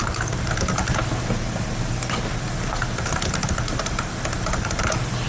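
Computer keyboard typing in short runs of keystrokes, with brief pauses between the words.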